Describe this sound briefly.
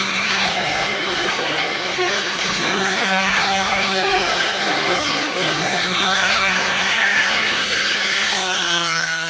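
The two small model engines of a four-wing (quadruplane) control-line model plane running steadily as it flies in circles. Their pitch keeps rising and falling as the plane passes round the circle.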